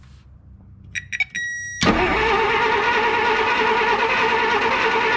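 A few sharp clicks as the starter wires are touched, then, about one and a half seconds in, the starter of a 1953 Plymouth Cranbrook's flathead six-cylinder, fed 12 volts, cranks the engine. It spins up quickly to a steady whir and the engine does not catch.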